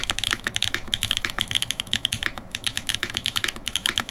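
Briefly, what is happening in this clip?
Steady touch-typing on an AL.BOK mechanical keyboard with lubed Mauve linear switches, an aluminium full plate and GMK keycaps: a dense stream of keystroke clacks.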